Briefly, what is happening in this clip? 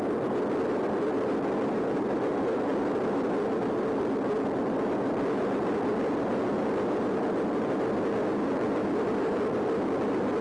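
Steady, loud engine-room noise of a large B&W two-stroke marine diesel engine running.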